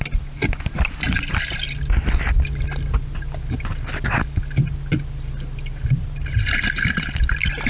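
Underwater sound picked up by a camera held below the lake surface beside a swimmer: muffled sloshing, bubbling and irregular knocks from the swimmer's movements, over a steady low hum that stops shortly before the end.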